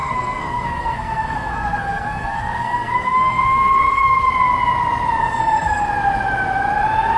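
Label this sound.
siren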